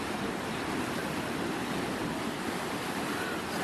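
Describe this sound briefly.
Heavy storm surf breaking and churning along a rocky shore, with strong wind gusting across the microphone.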